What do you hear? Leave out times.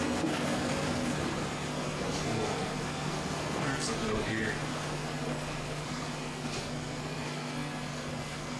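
A steady low hum, with a few faint clicks and knocks and low, hushed voices.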